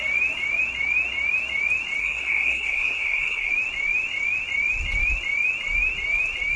Sunday afternoon, recorded from the window of my flat.